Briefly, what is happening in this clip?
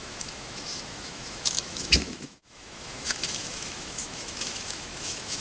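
Wild turkeys walking and scratching in dry forest litter: faint scattered crackling and rustling.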